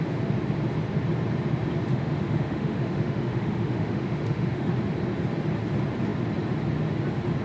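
Steady low rumble of a Boeing 747-430 airliner's jet engines.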